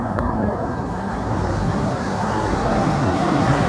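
Road traffic on a wet street: a steady hiss of tyres and engine noise that grows louder toward the end as a vehicle approaches.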